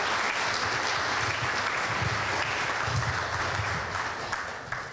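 Audience applauding: many people clapping steadily, dying down near the end.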